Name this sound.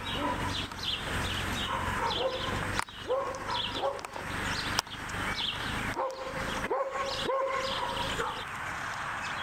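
puppy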